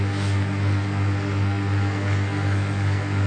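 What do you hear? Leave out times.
Steady low electric hum with a row of overtones and a faint hiss, as from a running aquarium pump.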